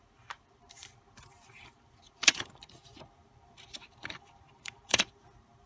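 Small plastic gems clicking and tapping as fingers handle them, with a few soft rustles in between. Six or so sharp little clicks, the loudest about two seconds in and another near the end.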